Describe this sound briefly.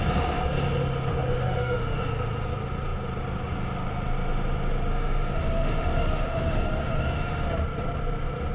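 Motorcycle engine running steadily at cruising speed, a constant pitched drone, with wind and road rumble on the microphone.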